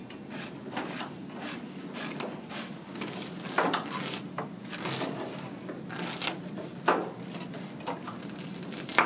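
Chef's knife slicing and dicing an onion on a wooden cutting board: a run of irregular knife strokes and knocks on the board, with sharper knocks about three and a half, seven and nine seconds in.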